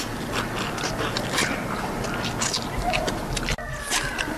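Close-up eating sounds: chewing and gnawing on pieces of salted duck on the bone, with scattered small clicks from chopsticks and bowls.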